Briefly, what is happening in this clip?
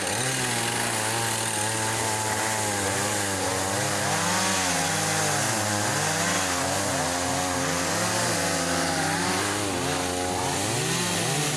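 Chainsaw cutting brush and small trees to clear a track.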